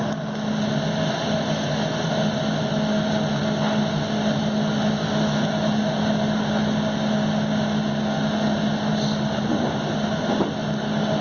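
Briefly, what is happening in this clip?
Electric passenger train running along the line, heard from the front of the train: a steady hum with a constant low tone over continuous wheel-and-rail rumble, with a few faint clicks as it runs over points.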